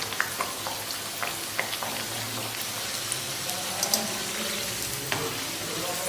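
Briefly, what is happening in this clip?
Chicken samosa deep-frying in hot oil in a steel wok: a steady sizzle with frequent crackling pops.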